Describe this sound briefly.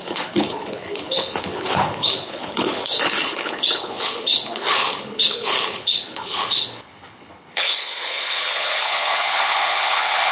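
Clicks and knocks of an angle grinder's guard and disc being fitted by hand.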